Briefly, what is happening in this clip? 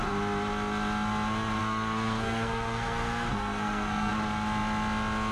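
Holden Commodore race car engine at full racing load, heard from inside the stripped cockpit. The pitch climbs hard through the gears and drops sharply at each upshift.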